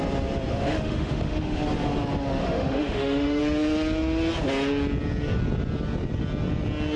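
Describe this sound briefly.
Yamaha DT 200's 195 cc two-stroke single-cylinder engine pulling hard through the gears. Its pitch climbs repeatedly and drops at each upshift.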